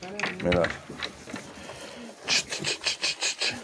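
A lamb sucking hard at a feeding bottle's teat: a quick run of wet sucking and slurping sounds, about six a second, about halfway through, with milk splashing over its face.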